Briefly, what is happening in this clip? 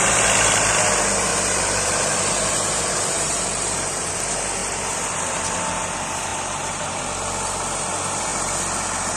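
Diesel engines of Massey Ferguson tractors running hard under load as they haul a heavily laden sugarcane trolley, with a low, pulsing beat.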